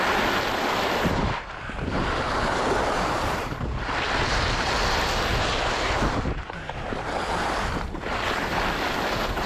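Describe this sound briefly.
K2 alpine skis carving turns on hard-packed groomed snow.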